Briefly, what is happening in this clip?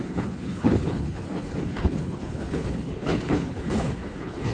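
Running sound inside a Kintetsu 1435-series electric train car as it gathers speed.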